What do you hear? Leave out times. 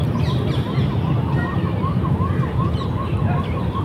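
Wild birds chirping and calling now and then, short sharp notes and a few falling chirps, over a steady low rumble.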